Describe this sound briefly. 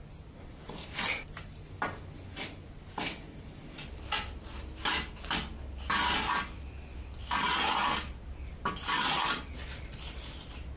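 Hand float rasping and scraping over fresh earth-and-lime fibre plaster (calfitice) in repeated, irregular strokes while the surface is floated.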